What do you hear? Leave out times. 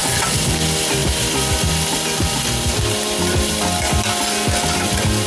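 King oyster mushroom slices sizzling steadily as they pan-fry in vegan butter in a skillet.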